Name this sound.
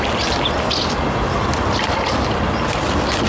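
wire mesh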